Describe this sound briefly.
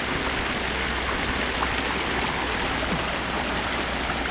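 Water from a backyard pondless waterfall spilling over boulders and a log and running down a shallow gravel stream bed: a steady, even rush of splashing water.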